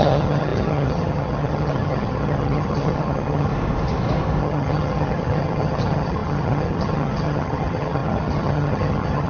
Craftsmen working, inevtably listening to the radio while airplanes keep coming in. A normal day in the northern part of cologne.
Cologne, Germany, March 2012